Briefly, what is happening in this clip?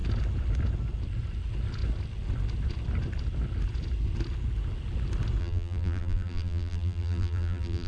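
Wind buffeting the camera microphone in a steady low rumble, over a constant fine crackle from travel along a dry dirt track.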